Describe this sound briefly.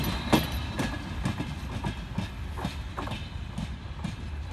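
Freight wagons rolling past on the rails: a steady low rumble with sharp wheel clicks over the rail joints.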